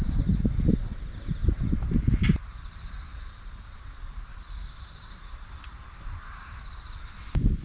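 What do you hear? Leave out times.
Insects singing in one steady, unbroken high-pitched tone, over a low rumbling noise that swells and fades.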